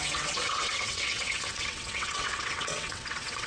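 Breaded chicken cutlets frying in hot oil in a pot, a steady crackling sizzle as the pieces are turned with a fork, with a brief click about two and a half seconds in.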